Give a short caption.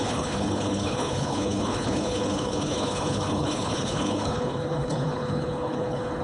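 Electrolux EWF984 front-loading washing machine running its wash, the drum turning wet laundry with a steady motor hum.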